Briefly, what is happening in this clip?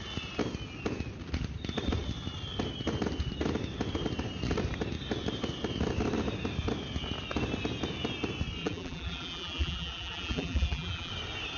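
Fireworks display: a dense, continuous barrage of bangs and crackles, over which whistles keep sounding one after another, each falling in pitch.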